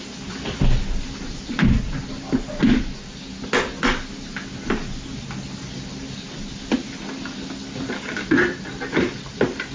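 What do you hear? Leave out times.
Hard plastic clicks and knocks from an HJC i90 modular motorcycle helmet being handled and turned over in the hands: about ten irregular taps.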